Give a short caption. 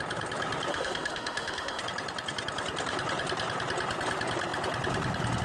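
Two-wheel walking tractor's single-cylinder diesel engine running steadily with a rapid chug while it pulls a rotary tiller through wet paddy mud.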